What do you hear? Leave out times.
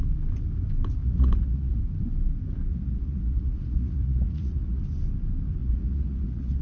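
Car driving along at low speed, heard from inside the cabin: a steady low rumble of engine and road noise with a few faint clicks.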